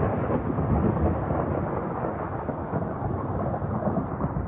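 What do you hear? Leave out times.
Rolling thunder.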